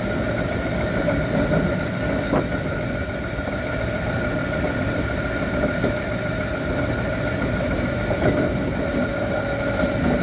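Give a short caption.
Keikyu 1500-series chopper-controlled electric train heard from inside the car: wheel-on-rail rumble with steady whining tones from the drive and a few sharp clicks.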